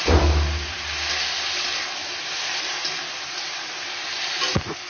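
Sliced potatoes and pointed gourd sizzling in oil in a metal kadhai while a metal spatula stirs and scrapes through them. A dull low thump comes soon after the start, and a sharp knock near the end.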